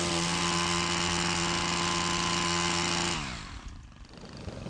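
Petrol pole saw's small engine running at high revs while it cuts old fronds from a palm. About three and a half seconds in the throttle is released and the engine note falls away to a quieter idle.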